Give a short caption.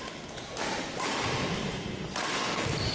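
Badminton rackets striking the shuttlecock during a doubles rally.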